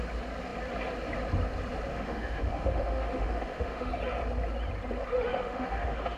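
Water rushing and splashing along the hull of a heeled sailing yacht driving through chop, with wind buffeting the microphone in an uneven low rumble.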